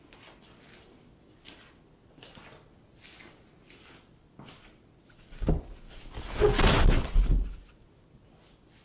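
Light scratching and tapping of a cat's paws on a cardboard wall, then a loud rattling bump lasting about two seconds, starting a little past halfway.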